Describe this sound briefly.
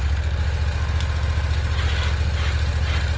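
Portable bandsaw sawmill's gasoline engine idling steadily.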